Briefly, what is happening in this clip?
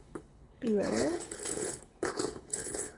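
Small plastic charms clattering and scraping against a mini metal wok as they are stirred with a metal spatula: a dense, irregular run of clinks and rattles.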